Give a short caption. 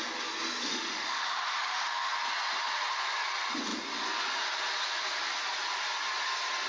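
Electric blower fan running steadily as it inflates a giant orange bag, heard through a television speaker.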